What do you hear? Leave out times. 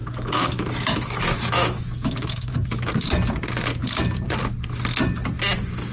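Hand socket ratchet clicking as new bolts are run in and tightened on a truck's steering linkage. It starts as a quick, even clicking.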